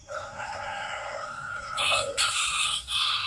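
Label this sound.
rooster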